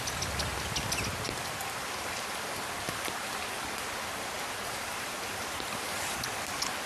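Wood campfire burning: a steady hiss with scattered sharp crackles and pops, one louder pop about a second in.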